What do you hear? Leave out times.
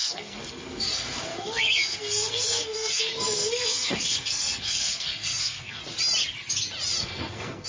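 Zebra finches calling: many short, high chirps in quick succession.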